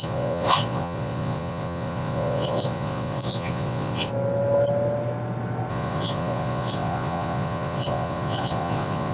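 Computer mouse button clicks, single and in quick pairs, scattered irregularly over a faint steady hum.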